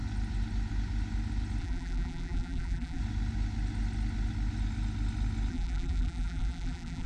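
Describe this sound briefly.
Mercedes MBE-4000 diesel engine of a 2010 Western Star 4900SA truck idling steadily, with an even low pulsing rumble.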